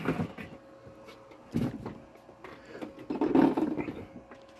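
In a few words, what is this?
camera handling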